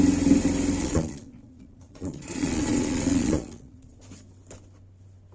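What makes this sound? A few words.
sewing machine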